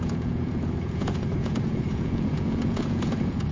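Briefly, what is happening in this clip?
Caterpillar C13 ACERT diesel engine of a 2006 MCI D4500CL coach running, heard from inside the bus: a steady low engine drone whose pitch shifts a little now and then, with sharp clicks and rattles scattered through it.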